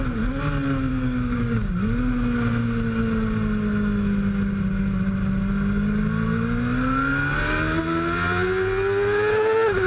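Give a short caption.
Suzuki GSX-R750 K1's inline-four engine at racing speed, its note rising and falling as it accelerates and brakes, with several quick gear changes, under a steady rush of wind.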